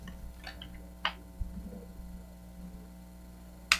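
A few short clicks and light rustles of handling at a meeting table, the sharpest one just before the end, over a steady electrical hum.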